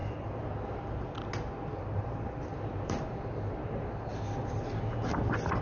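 Paper and card stationery handled by hand: two sharp taps about a second and a half apart, then a quick flurry of clicks and rustling near the end.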